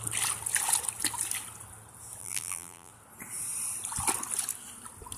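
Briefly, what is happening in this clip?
A shoe stepping into shallow pond water, with irregular splashing and sloshing and many small sharp splashes.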